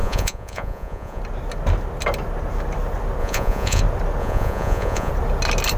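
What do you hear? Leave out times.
Scattered metallic clicks and clinks of a pipe wrench being worked on a truck differential's pinion flange nut, with a few sharper knocks, over a steady background hum.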